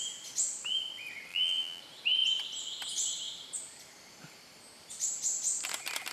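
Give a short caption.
Birds calling: short high chirps, brief descending whistled notes and a quick run of rising notes.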